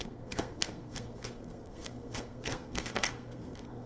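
Tarot cards being shuffled by hand: an irregular run of quick card snaps and flicks, several a second.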